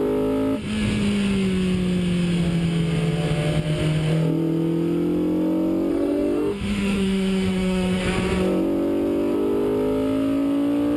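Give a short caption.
Loud modified sports-car engine with an aftermarket exhaust pulling hard and shifting gears again and again: the pitch climbs, breaks off and drops at each shift, with road and wind noise underneath.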